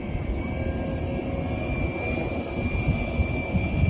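An aircraft engine running out of sight: a steady low drone with a high, thin whine held over it.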